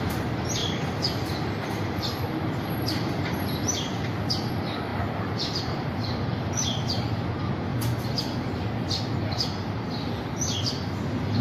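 A bird calling over and over, short high notes that each fall in pitch, roughly one or two a second, over a steady background rumble that grows slightly louder near the end.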